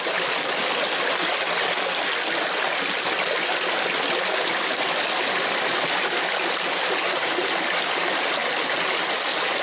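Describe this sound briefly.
Shallow mountain stream running over rocks, a steady rush of water.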